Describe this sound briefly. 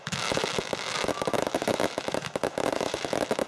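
Aerial fireworks going off in quick succession: a dense, unbroken crackle of many small sharp reports from the bursting shells and their stars.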